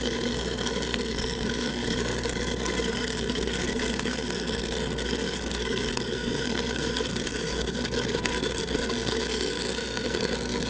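6010 stick electrode arc burning a downhill root pass on pipe: a steady frying crackle over the steady drone of an engine-driven welding machine.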